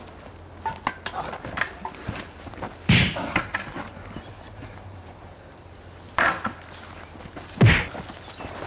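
Footsteps and scuffling on a dirt and leaf-litter forest path during a fight, with scattered knocks and three louder thuds about three, six and a half and seven and a half seconds in.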